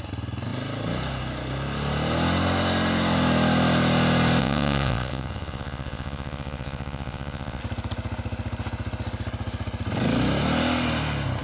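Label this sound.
ATV engine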